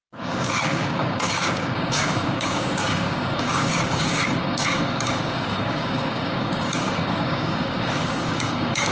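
Chopsticks tossing and stirring noodles in a frying pan, with irregular scrapes and sharp taps of the sticks against the pan over a steady background noise. The loudest tap comes about eight and a half seconds in. A brief dropout just after the start.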